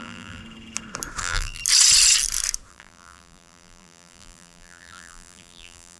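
Spinning reel worked while fighting a hooked fish snagged in timber: reel and drag clicking. A steady hum cuts off just under a second in, and a loud rush of noise lasting about a second follows.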